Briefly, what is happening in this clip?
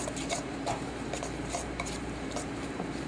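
Metal spoon stirring a thick ricotta cheese and herb filling in a stainless steel mixing bowl, with irregular clinks and scrapes of the spoon against the bowl.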